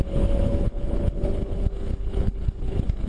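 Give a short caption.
2007 Honda Civic Si's 2.0-litre four-cylinder engine, heard from inside the cabin, pulling hard under track driving: its pitch climbs and drops back several times as it accelerates and the gears change, over steady road and tyre rumble.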